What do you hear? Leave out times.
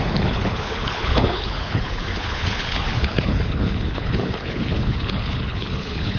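Wind buffeting the microphone of a camera mounted on a moving electric scooter, with tyres hissing through water on wet pavement.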